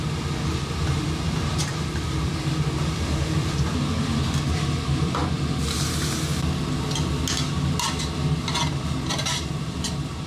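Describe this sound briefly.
Braised short ribs in sauce sizzling in a pan over a gas burner while a plastic ladle stirs and scrapes.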